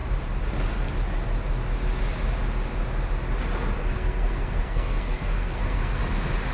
Tianjin Road, Shanghai - Construction site noise
Construction site noise, Traffic Sound, Binaural recording, Zoom H6+ Soundman OKM II
Shanghai, China, 3 December, 11:05